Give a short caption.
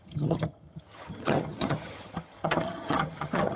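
A dozen or so short wooden and metal knocks and clunks in small clusters: split firewood being handled and the door of a small wood stove being opened.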